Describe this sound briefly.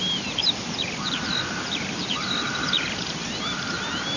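Wild birds calling faintly over an open wetland field.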